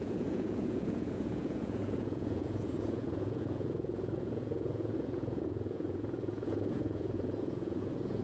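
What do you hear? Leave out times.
A steady engine drone with a fast low throb underneath, holding even throughout.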